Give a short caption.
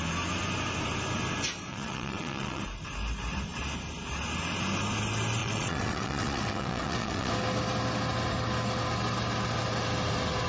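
Heavy diesel dump truck engine running steadily.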